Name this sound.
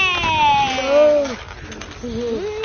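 balloon whistle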